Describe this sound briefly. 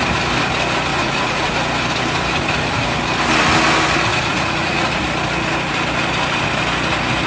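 Small petrol engine of a grass chopper (chaff cutter) running steadily, turning the machine's cutting blades.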